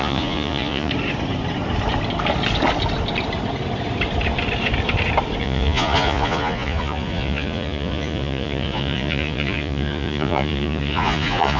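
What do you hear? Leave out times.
Water sloshing and trickling, with a few sharp, louder sounds breaking through now and then.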